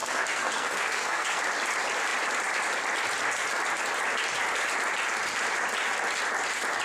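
Audience of a few dozen seated people applauding, the clapping breaking out all at once and holding steady.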